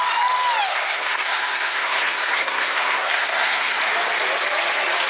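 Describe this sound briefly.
Audience applauding steadily.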